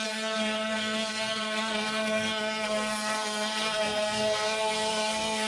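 Boston Dynamics WildCat quadruped robot's onboard combustion engine running loudly at a steady pitch as the robot gallops.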